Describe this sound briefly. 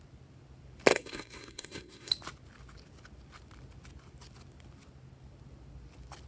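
Hands squeezing and handling glossy slime and its plastic piping bags, with sticky crackling and popping. The sound comes in two spells.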